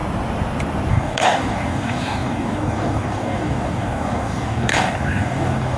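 Two sharp, ringing clicks about three and a half seconds apart off the stone plaza, typical of the metal-tapped heels of Tomb sentinels' shoes clicking together in drill, over a steady low background rumble.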